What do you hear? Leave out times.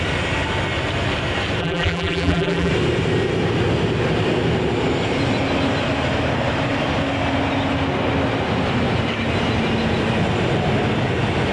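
Steady background noise of distant machinery, with a faint low drone that drifts slowly in pitch.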